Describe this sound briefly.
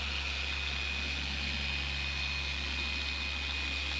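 Electric car polisher with a foam pad running on a car's painted bonnet. A few clicks as it is set on the panel.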